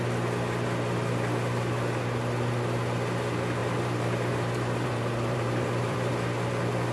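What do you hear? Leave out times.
Steady hum and whir of a running film projector, with a constant low drone and a faint hiss.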